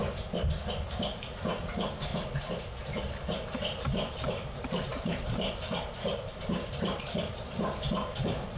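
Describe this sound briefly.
A litter of three-week-old golden retriever puppies moving about on bedding: many small scrabbling and scratching sounds throughout, with occasional brief whimpers and squeaks.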